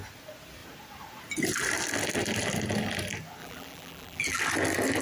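Milk tea poured from a pot into stainless-steel mugs, splashing and filling the metal cups. Two pours, each lasting about two seconds, with a short pause between.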